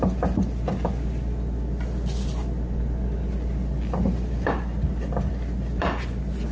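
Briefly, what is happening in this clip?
A paper towel rubbing shortening around the inside of a glass baking dish, with a handful of sharp knocks at irregular intervals as the glass dish shifts on the granite countertop.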